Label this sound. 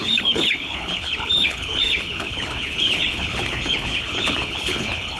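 chicks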